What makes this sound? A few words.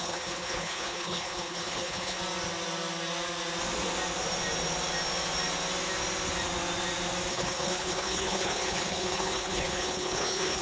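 hum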